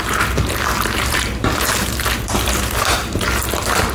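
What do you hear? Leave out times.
Hands kneading, stretching and squeezing a large mass of glossy slime: wet squishing with dense, irregular small pops and crackles.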